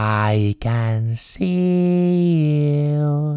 Speech > Solo speech
i can see you
movies, man